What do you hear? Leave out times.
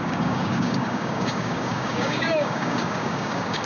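Indistinct voices of people close by, over a steady outdoor background noise, with a few faint clicks.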